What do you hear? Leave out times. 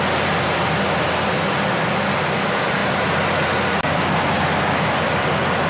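Heavy rain pouring onto a flooded, puddled pavement: a loud, steady rushing hiss of drops splashing into standing water.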